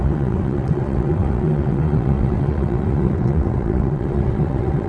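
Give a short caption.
Steady cabin noise of a Boeing 737 MAX 8-200 in flight: even rushing air with a constant low hum from its engines.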